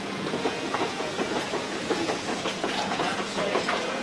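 Steady mechanical rumble of a London Underground station, with a continuous low hum and scattered faint clicks and clatters from escalator and rail machinery.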